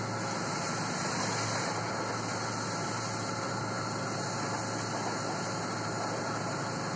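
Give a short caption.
Class W2 diesel-hydraulic locomotive running at speed: a steady low engine drone under the running noise of the train on the track.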